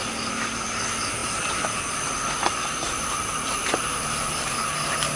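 A chorus of night insects, crickets among them, chirring steadily at several high pitches, with a few faint clicks.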